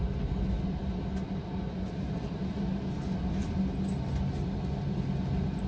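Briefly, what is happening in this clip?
City bus driving along, heard from the driver's cab: a steady low engine and road rumble with occasional light clicks and rattles.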